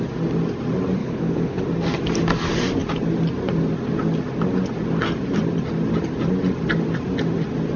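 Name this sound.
paintbrush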